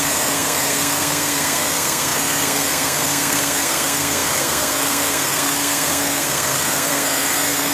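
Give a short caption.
Freshly rebuilt engine running steadily on a test stand, loud and even.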